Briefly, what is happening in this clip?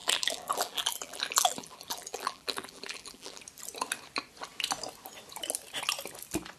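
Close-up chewing of raw tuna: wet, irregular smacking and squishing mouth sounds.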